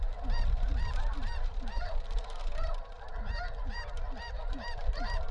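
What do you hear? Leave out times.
A huge flock of snow geese calling overhead: a dense, unbroken clamour of many overlapping honks, with a low rumble underneath.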